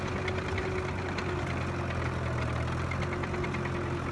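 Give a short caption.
Roadless J17 crawler tractor's engine running steadily as the tractor drives slowly on its tracks, a low even drone with light ticking over it.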